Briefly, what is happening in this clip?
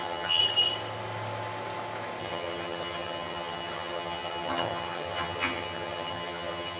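Chicken curry simmering in an open pan on a gas stove: a steady bubbling hiss throughout.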